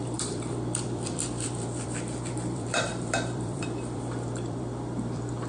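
Knife and fork clinking and scraping against a bowl as a T-bone steak is cut. A few sharp clicks are spread out, the loudest about three seconds in, over a low steady hum.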